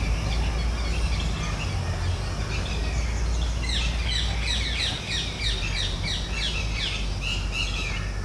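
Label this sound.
birds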